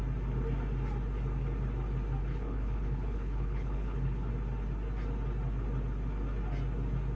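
Steady low background hum with a few faint ticks, as a felt-tip marker draws short strokes on paper.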